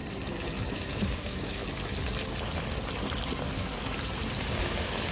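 Hot oil sizzling and crackling as spring roll pastry parcels shallow-fry in a pan, the crackle growing denser after a couple of seconds.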